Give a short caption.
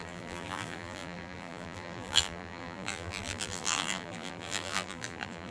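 A metal crevicing tool scraping and picking packed gravel out of a bedrock crevice. Scattered small scratches and clicks of metal on rock.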